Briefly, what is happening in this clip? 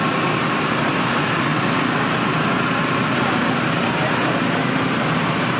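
Busy street-market background: a steady motor-like drone under people's chatter.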